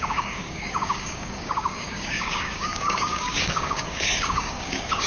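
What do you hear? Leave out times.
Outdoor rural ambience among garden plants: a steady high-pitched whine throughout, with bird calls.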